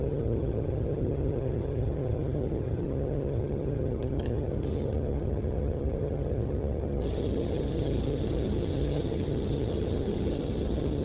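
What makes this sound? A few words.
spray gun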